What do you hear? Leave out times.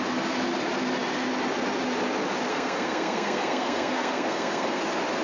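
Berlin U-Bahn subway train pulling out of an underground station and picking up speed past the platform.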